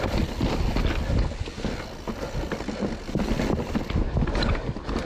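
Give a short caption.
Mountain bike rolling over rocky singletrack: tyres knocking and crunching over rocks, with the chain and frame rattling in a continuous clatter.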